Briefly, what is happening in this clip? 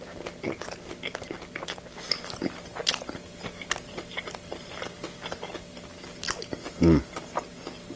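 Close-miked chewing of a breaded fried chicken sandwich: soft crunches and wet mouth clicks, scattered and irregular.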